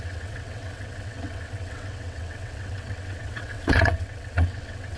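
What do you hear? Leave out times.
Four-wheel-drive vehicle's engine idling steadily, heard from inside the cab.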